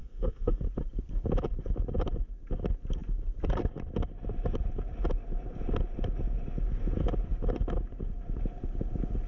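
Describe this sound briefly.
E-bike rolling over a rough, rocky dirt track, heard through the camera microphone: wind on the microphone and a heavy rumble, with constant irregular knocks and rattles as the bike jolts over stones.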